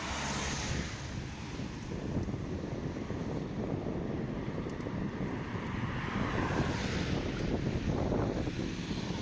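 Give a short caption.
Cars driving past on a wet road, their tyres hissing on the wet asphalt. Each pass swells and fades.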